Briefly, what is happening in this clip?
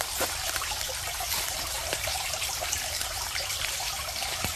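Water trickling steadily, with scattered small drips.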